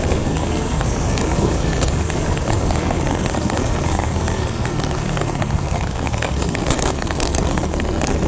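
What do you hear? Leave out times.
Wind rushing over the microphone on a moving Honda Revo FI motorcycle, with the low drone of its single-cylinder engine underneath. A few louder gusts of buffeting stand out along the way.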